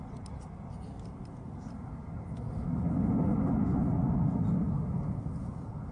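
Jet engines of two Su-30SM fighters passing in the distance: a low rumble that swells to its loudest about three and a half seconds in, then fades.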